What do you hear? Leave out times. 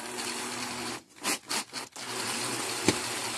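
Cordless drill/driver running to drive a Phillips screw into a fence charger's case.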